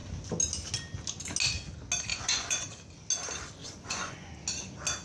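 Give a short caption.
Metal spoons clinking and scraping against ceramic bowls and plates of rice while eating, in irregular light clinks.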